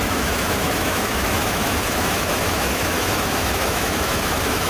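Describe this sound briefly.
Waterfall.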